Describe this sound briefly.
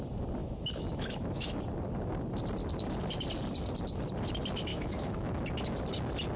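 Bird chirping in many quick runs of short, high notes, heard throughout over a steady low background noise.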